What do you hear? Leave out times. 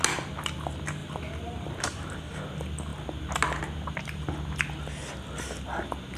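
A person eating spicy instant noodles with chopsticks, picked up close by a lapel microphone.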